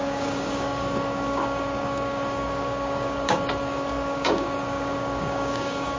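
Steady electrical hum of a powered-up Haas VF-2SS CNC machining center. Two short clicks come about a second apart midway through as the machine's door is cycled.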